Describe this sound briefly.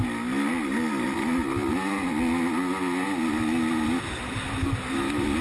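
Onboard sound of a Honda racing quad's engine under hard throttle, its pitch climbing and falling repeatedly as the rider accelerates and shifts.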